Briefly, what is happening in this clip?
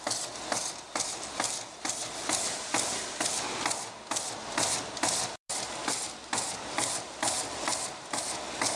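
Automatic bottle labeling machine running.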